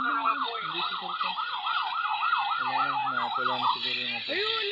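Emergency vehicle siren in a fast yelp, its pitch swinging up and down about four times a second, cutting off about four seconds in.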